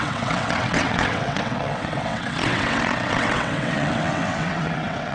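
Motocross bike engines running hard on the course, a dense, steady buzz.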